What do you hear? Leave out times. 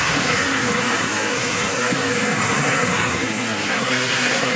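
Pressure washer running steadily: the pump motor holds one steady hum under the hiss of the high-pressure water jet on the wall.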